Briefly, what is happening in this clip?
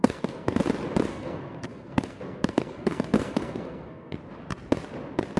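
Fireworks display.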